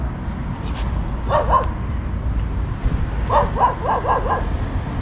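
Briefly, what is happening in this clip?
A dog barking in short yips: a few scattered barks.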